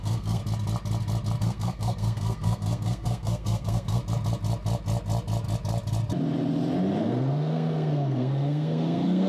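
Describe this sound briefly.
Nissan Skyline R34 GT-R's 1500 hp RB36 straight-six idling.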